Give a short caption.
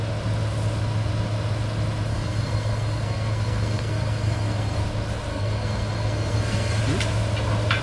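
Diesel engine of a tracked hydraulic excavator running steadily under load while it demolishes a house.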